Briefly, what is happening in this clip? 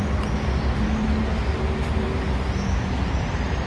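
Street traffic rumbling steadily.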